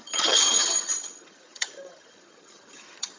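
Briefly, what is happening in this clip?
Metal hand tools clinking and clattering as they are handled.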